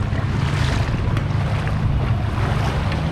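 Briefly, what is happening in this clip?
Feet wading through shin-deep floodwater, splashing and sloshing at each step, over a steady low rumble of wind on the microphone.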